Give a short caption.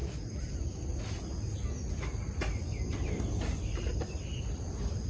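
Insects droning steadily in two high, even tones, over a constant low rumble, with a few faint clicks and short chirps scattered through.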